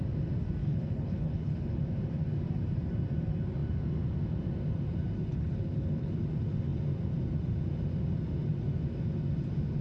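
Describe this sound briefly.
Jet airliner cabin noise heard from a window seat over the wing: the steady, deep rush of the jet engines and airflow, with a faint steady hum on top.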